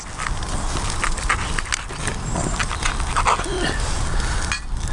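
Knife and fork cutting grilled steak on an enamel plate: irregular clicks and scrapes of cutlery on the plate, over a steady low rumble.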